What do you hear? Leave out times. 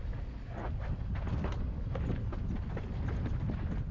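Mountain bike descending a dry, dusty dirt trail at speed.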